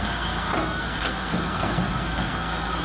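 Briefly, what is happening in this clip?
Caterpillar D8N bulldozer's diesel engine running steadily as it crawls up onto a lowbed trailer.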